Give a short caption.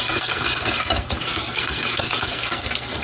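Wire whisk beating thin pandan crepe batter in a bowl.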